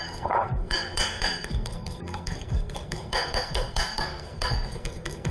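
A metal whisk clinking against the sides of a bowl while stirring a powdered-sugar and lemon-juice glaze. The clinks are irregular and each rings briefly, with a short lull about one and a half seconds in.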